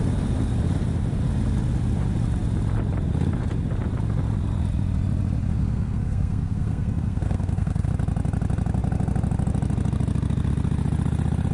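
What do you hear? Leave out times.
Yamaha XVS1300CU Stryker's V-twin engine running steadily while the motorcycle is ridden along an open road, with wind noise over the camera.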